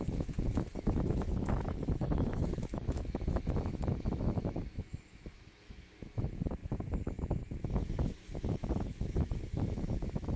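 A plastic courier mailer and the paper comic inside it being handled and pulled out, with dense crinkling, rustling and bumps close to the microphone. It eases off briefly about halfway through.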